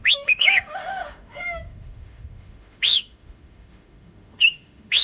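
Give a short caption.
Caged red-whiskered bulbul singing.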